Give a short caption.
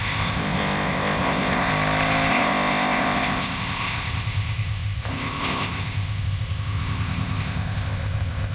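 KTM Super Duke's V-twin engine on track, pulling hard through the revs and dropping pitch as the rider shuts off and slows for corners. This rise and fall comes several times.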